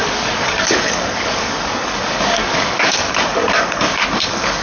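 Metal kitchen tongs clicking and knocking against a pan: a single click about a second in, then a quick run of sharp clicks about three seconds in. Steady street noise runs underneath.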